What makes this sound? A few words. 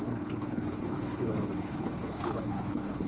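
motor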